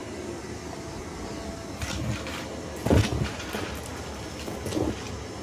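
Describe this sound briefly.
Hoover vacuum cleaner running with a steady motor whine, picking up test debris that rattles and clicks through it, with a few louder bursts of clattering along the way.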